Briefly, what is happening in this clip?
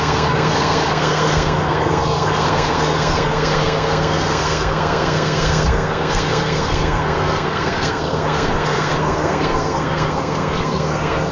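Kubota M6040SU tractor's four-cylinder diesel engine running steadily under load as it pulls a loaded trailer through mud.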